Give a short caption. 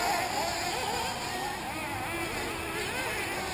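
Several 1/8-scale nitro RC buggy engines racing, their high-pitched whines overlapping and constantly rising and falling as the cars accelerate and brake around the track.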